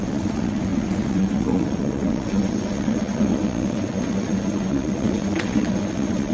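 Stainless-steel peeling machine running: a steady motor hum and rumble with no change in speed, and one faint click near the end.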